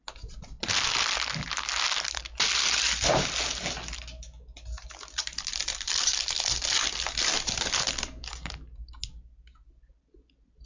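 A foil trading-card pack wrapper being torn open and crinkled by hand, in two long bouts of crackling with a sharp loud crack about two seconds in and another about seven seconds in. It stops about nine seconds in.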